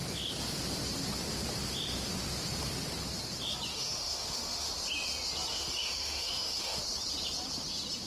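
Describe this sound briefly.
Steady high-pitched insect buzz, typical of cicadas in Provençal pine woods, with short bird chirps scattered through and a low steady rumble underneath.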